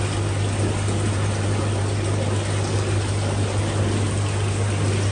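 Water pump running with a steady low hum, and water rushing and splashing, as from fish-tank circulation.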